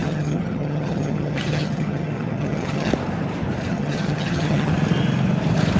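Steady street and traffic noise heard while riding a bicycle, with a constant low hum and a few faint clicks.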